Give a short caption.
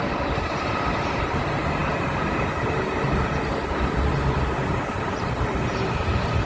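TCDD E23000 electric multiple unit running along the track, a steady rumble.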